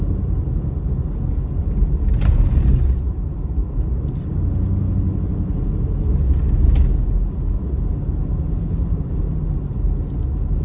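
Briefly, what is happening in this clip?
Steady low rumble of a vehicle running, heard inside its cab in a snowstorm.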